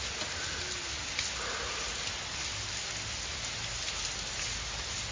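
Steady rain falling, an even hiss with scattered close drops ticking through it.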